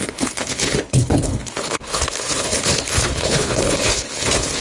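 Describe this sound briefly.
Plastic poly mailer bag crinkling and rustling as it is handled and torn open, with hands reaching in to pull out the contents.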